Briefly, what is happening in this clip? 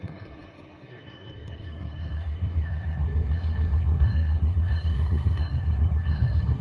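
HO-scale model train running past: an MTH SD70ACE diesel locomotive's onboard sound system playing a diesel rumble, with the hoppers' wheels rolling on the track.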